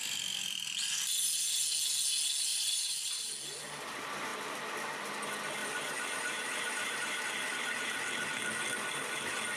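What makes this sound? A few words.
lathe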